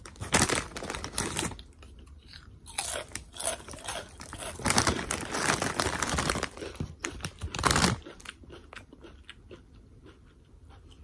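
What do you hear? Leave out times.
A deep-ridged Ruffles Double Crunch potato chip being bitten and chewed.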